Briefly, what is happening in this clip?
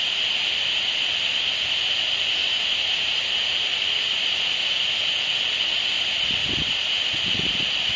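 Audio output of a handheld HF35C RF analyser held at a smart electric meter: a steady high hiss broken by a few short buzzes, the meter's RF transmission pulses made audible.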